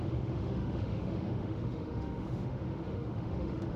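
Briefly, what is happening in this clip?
Steady road noise heard inside a car's cabin while it cruises at highway speed: an even tyre-and-engine drone with a low hum, unchanging throughout.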